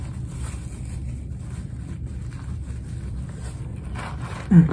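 Light rustling of a thin plastic bib as it is tied on at the neck, over a steady low room hum. A short vocal sound comes near the end.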